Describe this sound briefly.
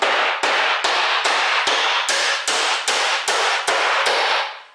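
Claw hammer nailing down an OSB shelf deck.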